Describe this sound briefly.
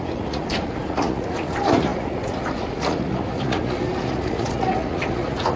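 Small waves lapping and slapping against an old aluminum canoe's hull, with irregular knocks and ticks.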